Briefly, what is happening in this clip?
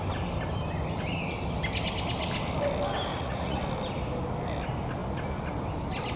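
American robin calling with its beak full of damselflies.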